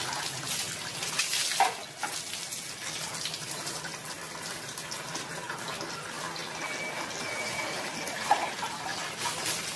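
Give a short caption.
Water pouring and splashing in a bucket bath, scooped with a plastic dipper from a basin.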